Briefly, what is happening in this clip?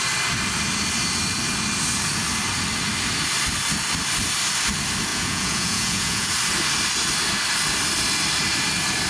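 Shockwave jet truck's three jet engines running with a loud rumble and a high turbine whine.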